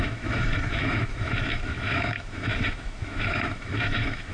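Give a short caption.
Fly reel clicking in a string of short, irregular bursts as line is pulled off it by hand.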